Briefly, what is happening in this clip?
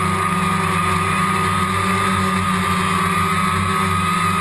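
DJI Phantom quadcopter's motors and propellers running steadily in flight, a constant hum with a strong high whine that hardly changes pitch. It is heard through the waterproof case of the GoPro mounted on the drone.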